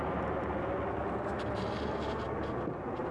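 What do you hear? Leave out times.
Two sharp clicks over a low background.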